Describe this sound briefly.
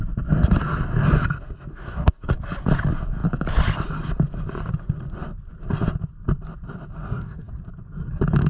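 Close handling noise: a nylon parka rustling and rubbing against the camera microphone while a kitten is carried.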